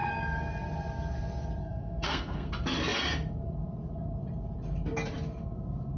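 A sustained, dark film-score drone fading out. Over it come three short, harsh metallic scrape-like hits: the first a little over two seconds in, the loudest about a second later, and a fainter one near the five-second mark.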